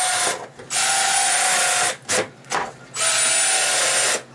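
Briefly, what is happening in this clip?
Cordless DeWalt drill/driver driving screws into cement board.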